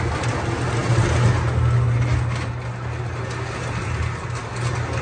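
Lionel O-gauge model train running on its track: a steady motor whir and rolling wheel noise over a strong low hum, with a few clicks from the wheels on the rails.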